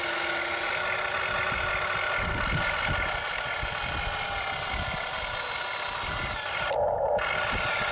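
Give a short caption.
Huina RC excavator's small electric motors and gearboxes whirring in short runs, starting and stopping abruptly as the boom, arm and bucket are worked.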